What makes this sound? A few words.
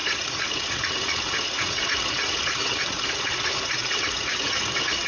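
machine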